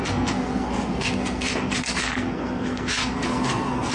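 Hands spreading soaked, drained grain around a disposable aluminium foil pan: an irregular patter of small rustles and clicks as the kernels shift against each other and the foil, with a slightly louder one about three seconds in.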